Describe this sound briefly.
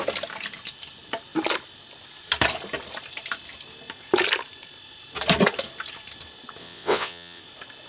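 A long-handled scoop ladling wet cooked animal-feed mash from a large metal pot into a plastic bucket, knocking and scraping against the pot and bucket at irregular intervals, with wet slopping of the mash.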